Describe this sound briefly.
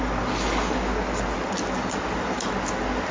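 Fingers squishing and mixing rice with curry gravy on a plate.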